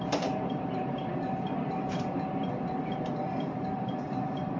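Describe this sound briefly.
Steady running hum heard inside a commuter electric train crawling at very low speed.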